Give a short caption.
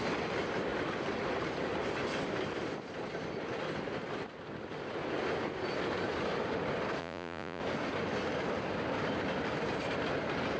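Freight train cars rolling steadily across a low railroad bridge, the wheels clicking over the rail joints, with a continuous rumble.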